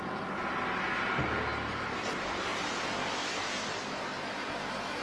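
Engine of a heavy earth-moving machine running, its low note swelling about one and a half seconds in, over a steady loud rushing noise.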